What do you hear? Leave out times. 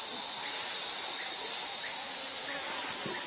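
Steady high-pitched drone of an insect chorus, swelling and easing slightly, with a few faint scattered clicks.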